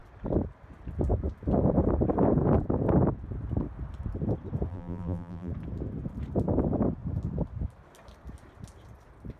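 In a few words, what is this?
wind noise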